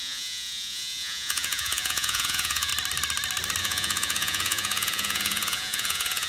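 Battery motors of two Thomas & Friends TrackMaster toy trains whining as they drive head to head against each other, joined about one and a half seconds in by a fast, even clicking of gears and wheels that runs on steadily.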